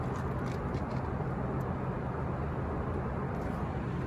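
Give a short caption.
Steady, loud roar of an airliner cabin in flight.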